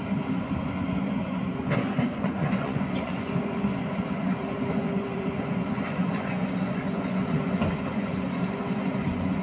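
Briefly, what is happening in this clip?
Diesel engines of tracked excavators running steadily.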